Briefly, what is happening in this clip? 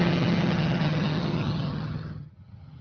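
Heavy farm machinery at work on corn silage: a steady, loud drone from a forage harvester and a Tatra 815 Agro truck while chopped corn is blown into the truck's body.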